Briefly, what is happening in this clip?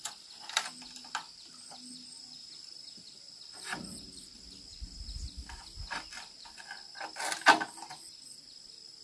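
Insects calling steadily in a high, even drone, with scattered knocks and clicks over it.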